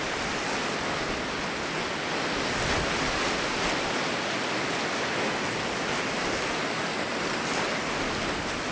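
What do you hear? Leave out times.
Sea waves washing on the shore in a steady rushing hiss that swells now and then, with wind buffeting the microphone.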